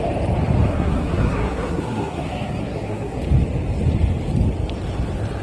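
Wind buffeting the microphone in gusts, a heavy low rumble that swells about half a second in and again around three and a half seconds in, over the sound of cars passing on the road.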